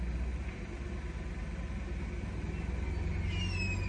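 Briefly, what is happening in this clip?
A Greater Anglia Class 755 bi-mode multiple unit running on its diesel engines: a steady low rumble that grows louder as the train pulls away from the platform.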